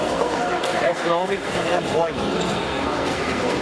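A handball bouncing now and then on the hardwood floor of a sports hall, under faint voices of players calling out in the hall.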